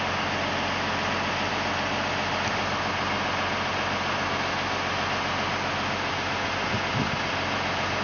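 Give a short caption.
Electric inspection train at a station platform, a steady even hum.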